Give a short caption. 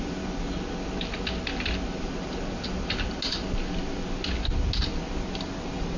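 Computer keyboard typing: irregular key clicks, some single and some in quick runs, as text and editor commands are typed.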